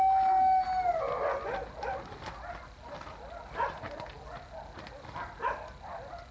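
A dog's long, steady howl that falls off and ends about one and a half seconds in, then puppies yipping and growling in short bursts as they play-fight.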